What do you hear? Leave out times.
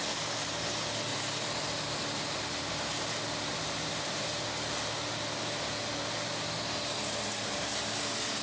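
Tow-behind wood chipper's engine running steadily at high speed.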